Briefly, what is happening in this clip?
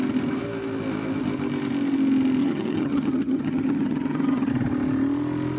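Motorcycle engine running while riding, heard from on the bike.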